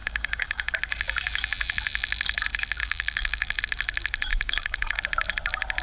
Kirkilai, Lithuania, karst lake underwater
hydrophones in the one of karst lakes of Birzai area
23 August 2015, ~16:00